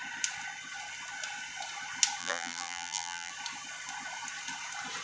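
Mustard seeds, cumin, chana dal and urad dal frying in hot oil in a kadai for a tempering: a faint steady sizzle with a few sharp pops from the seeds.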